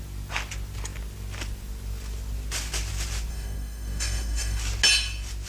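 Soft, spaced footsteps of someone creeping on hard ground over a low steady hum, with a few soft rustles. About four and a half seconds in comes a sharp, short clatter, the loudest sound here.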